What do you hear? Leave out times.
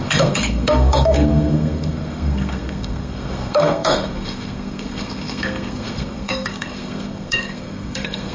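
Metal spoon stirring a thin egg-and-flour mixture in a white ceramic bowl, clinking and scraping against the china at irregular moments, with short ringing after the sharper clinks.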